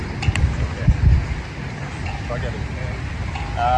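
Wind buffeting the microphone in gusts, strongest about a second in, with faint men's voices talking in the background and one sharp click about half a second in.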